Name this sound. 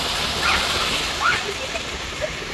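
waterfall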